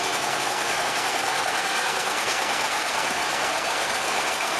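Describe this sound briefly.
Zetor 25K tractor's two-cylinder diesel engine running steadily after a glow-plug start, with a rapid, even beat.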